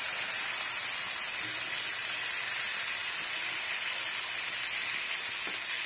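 Tilapia frying in oil in a wok: a steady sizzling hiss.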